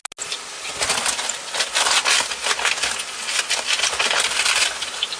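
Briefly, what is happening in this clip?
Labradoodle digging and pawing at a comforter on a bed.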